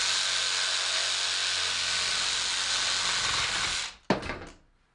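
Ryobi cordless reciprocating saw running steadily as it cuts through a branch for about four seconds, then stopping. A single sharp knock follows about half a second later.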